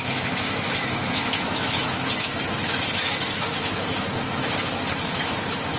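Engine-driven areca nut peeling machine running steadily, its engine noise mixed with a dense, fast rattle.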